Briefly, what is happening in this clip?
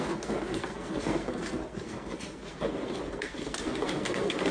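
Plastic ball-pit balls rustling and clattering as golden retriever puppies clamber through them, with soft low cooing sounds mixed in.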